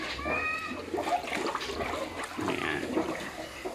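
A sow in a farrowing crate slurping water from a metal trough. Several short, high, gliding animal cries come near the start.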